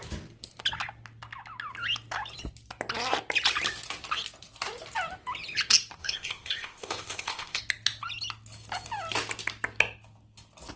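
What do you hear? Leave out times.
Budgerigar chattering, short squeaky chirps and warbles mixed with many quick clicks.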